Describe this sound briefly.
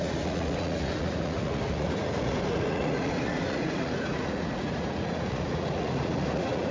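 Diesel-hauled freight train passing at speed.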